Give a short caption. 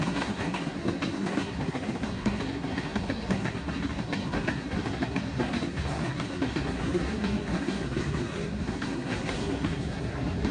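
Freight cars of a passing train rolling by: a steady rumble of steel wheels on the rails, with repeated clicking and clacking over the rail joints.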